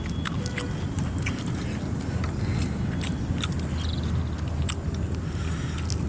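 A person chewing and biting food close to the microphone, with scattered short crunching clicks over a steady low hum.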